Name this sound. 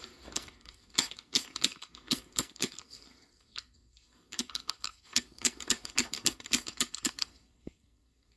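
spray bottle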